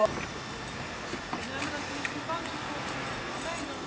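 Indoor speech cut off abruptly by an edit about a quarter-second in, then faint steady outdoor background noise with faint voices and a few light footsteps on brick paving.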